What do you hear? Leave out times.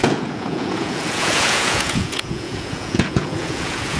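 Aerial firework shells bursting.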